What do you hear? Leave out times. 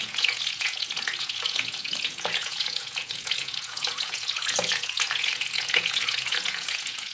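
Boiled eggs frying in hot oil in a nonstick pan: steady sizzling and crackling, with the oil spitting.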